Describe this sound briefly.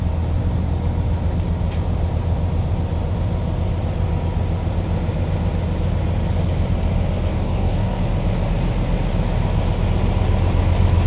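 Heavy diesel engines of a truck-mounted crane and a container truck running steadily.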